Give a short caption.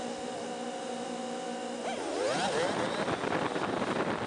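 Motorcycle engine idling steadily at a stop.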